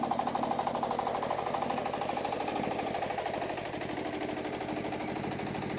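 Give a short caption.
Single-cylinder diesel engine of a công nông two-wheel-tractor cart chugging with rapid, even firing pulses as it hauls a heavy load of fresh cassava up a slope.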